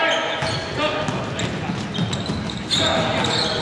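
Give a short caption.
Live indoor basketball game in a large, echoing gym: the ball bouncing on the hardwood, sneakers squeaking and players' indistinct voices calling out, running throughout.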